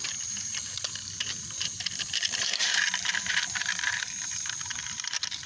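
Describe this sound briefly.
Battery-powered toy train running along wooden track: a steady high-pitched motor whine with many small clicks and rattles from the wheels over the track.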